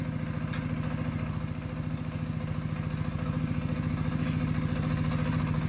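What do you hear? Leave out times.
Diesel engine of a block-making machine running steadily, slowly growing louder.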